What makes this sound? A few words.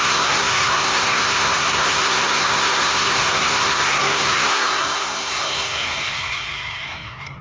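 power saw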